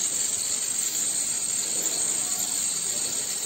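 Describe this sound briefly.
Gas-oxygen burner flames on an ampoule sealing machine hissing steadily as blue jets. This jetting sound is the sign that the pre-heat flames are set right.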